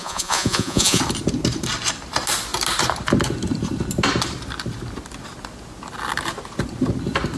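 Small metal retaining clips on the back of a metal picture frame being swivelled and pressed down over the hardboard backing: irregular sharp clicks, with fingers scraping and rubbing on the board between them.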